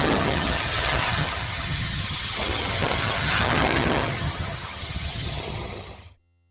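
Small waves lapping and washing onto a shingle beach, in gentle swells, with wind buffeting the microphone. The sound fades out about a second before the end.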